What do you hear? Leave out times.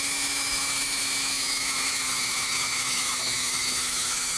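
A Dremel rotary tool with a small sanding stone runs with a steady high whine, sanding a thickened join in PLA 3D-printer filament smooth.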